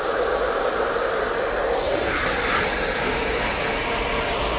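Hand-held hair dryer with a diffuser attachment running steadily as it dries curly hair, a continuous rushing of air that grows brighter for a moment just past two seconds in.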